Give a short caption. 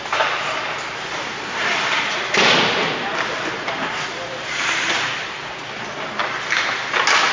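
Ice hockey game in a rink: spectators' voices and shouts with sharp knocks of sticks, puck and bodies hitting the boards and glass.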